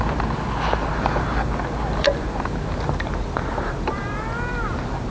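A single sharp click about halfway through. Near the end comes an animal's drawn-out call that rises and then falls in pitch.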